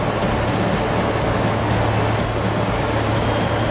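Steady mechanical drone of a railway station platform: an even rumble with a constant low hum that does not change.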